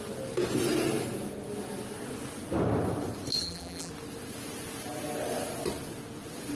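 Light handling sounds at an analytical balance: the sliding glass door of the draft shield and a porcelain crucible being set on the metal weighing pan, heard as a few soft clicks and knocks with a short scrape a little past two seconds in.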